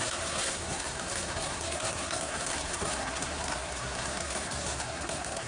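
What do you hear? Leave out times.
City-centre street ambience: steady traffic and engine noise with a constant hum, dotted with many short clicks and knocks.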